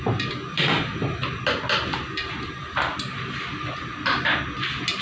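Scattered knocks and clatter of kitchen items being handled, the loudest about half a second in, over a faint steady hiss.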